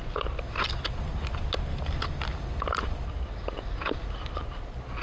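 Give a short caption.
Knife blade slicing shavings from a wooden mallet's handle: a dozen or more sharp, crunching cuts at an irregular pace.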